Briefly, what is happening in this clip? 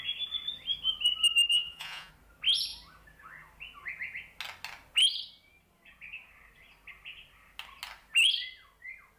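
A caged white-rumped shama singing loudly.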